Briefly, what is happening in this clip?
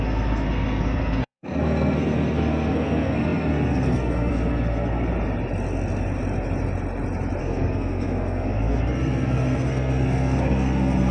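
Engine and tyre noise of a moving truck heard from inside its cab while cruising at motorway speed, a steady hum and rumble.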